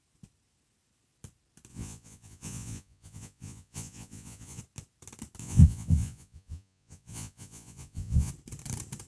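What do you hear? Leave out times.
Ground firework fountain spraying sparks and coloured stars.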